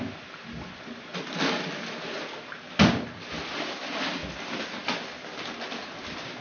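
Steady hiss of chicken deep-frying in oil, with kitchen handling noises on top: a sharp knock about three seconds in and a few smaller knocks and rustles.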